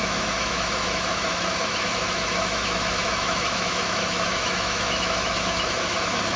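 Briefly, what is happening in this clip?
Vertical milling machine running steadily.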